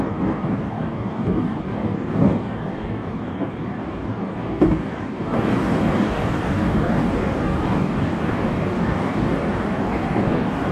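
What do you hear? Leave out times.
Commuter train running along the line, heard from the driver's cab: a steady rumble of wheels on rail.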